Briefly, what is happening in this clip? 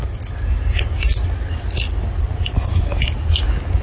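A macaque biting and chewing a crisp green vegetable leaf: a series of sharp, irregular crunches and tearing snaps.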